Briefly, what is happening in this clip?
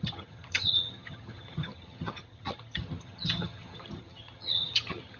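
Close-up wet chewing, lip smacks and clicks of someone eating spaghetti by hand, with small birds chirping repeatedly in short high calls throughout.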